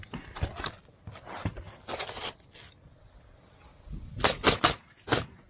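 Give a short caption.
Asphalt shingles handled and scraped across the roof deck.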